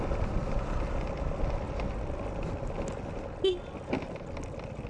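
Scooter engine running steadily on the move through traffic, with road rumble. A short vehicle horn toot sounds about three and a half seconds in.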